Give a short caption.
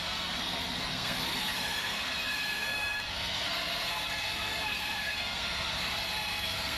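Sawmill band saw running and ripping planks from wadang timber, a steady loud saw noise with a faint whine.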